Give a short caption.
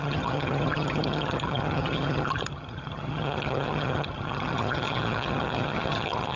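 Ocean water sloshing and splashing against a camera held at the surface by a swimmer, with a steady low hum under it and a few brief drops where the water washes over the microphone.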